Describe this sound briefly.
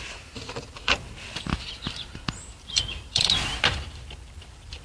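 Hands refitting a pencil ignition coil and the plastic engine cover on a Renault Clio Mk 3.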